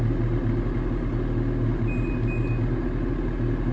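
Ski-Doo 850 E-TEC two-stroke snowmobile engine idling steadily, with two short high beeps a little after two seconds in.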